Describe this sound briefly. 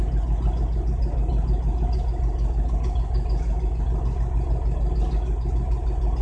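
A vehicle engine idling steadily, an even low drone that does not change.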